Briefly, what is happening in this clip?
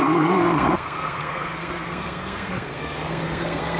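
Turbocharged four-cylinder rally cars, among them Peugeot 307 WRCs, passing flat out on a gravel stage in three separate passes, engines revving high and dropping through quick gear changes over the rush of tyres on loose gravel.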